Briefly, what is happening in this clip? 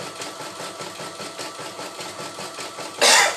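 CNY E960 computerized embroidery machine stitching a design: the needle working in a fast, steady rhythm over the hum of its motor as the hoop moves.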